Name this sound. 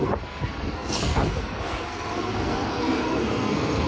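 traffic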